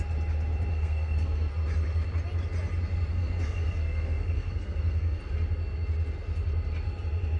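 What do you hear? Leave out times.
Norfolk Southern diesel switching locomotives running, a continuous heavy low engine rumble with a steady high whine.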